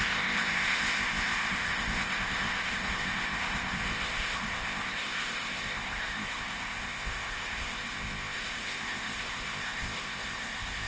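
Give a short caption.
Racing car driven hard on track, heard through a car-mounted camera: a constant rush of wind and tyre noise over the engine.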